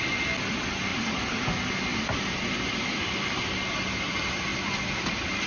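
Steady cabin noise inside a Boeing 777-300ER airliner, an even rush with a faint hum, broken by a sharp click about two seconds in and a fainter one near the end.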